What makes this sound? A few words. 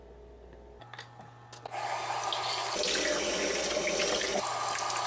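water tap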